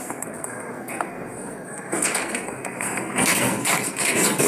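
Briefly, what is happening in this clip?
Rabbits eating pellets from a feed bowl: crunching with scattered sharp clicks and taps.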